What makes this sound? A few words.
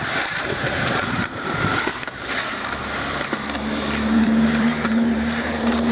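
engine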